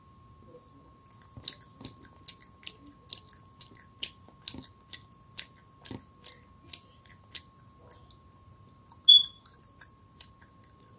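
A child chewing bubblegum with open-mouthed smacks, about two a second, starting about one and a half seconds in. A single short high squeak about nine and a half seconds in is the loudest sound.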